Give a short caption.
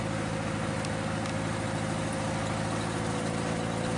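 Kubota DC-105X rice combine harvester's diesel engine running steadily under harvesting load, with a thin steady whine from the threshing machinery. It grows slightly louder and hissier over the stretch.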